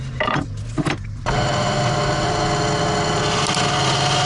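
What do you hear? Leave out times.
Bandsaw running.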